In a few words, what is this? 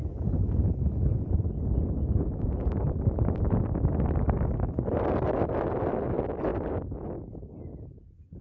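wind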